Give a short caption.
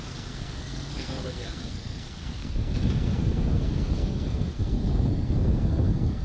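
Road traffic passing on a wet road, tyres hissing.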